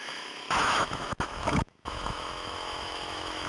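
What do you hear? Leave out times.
Trail motorcycle engine running.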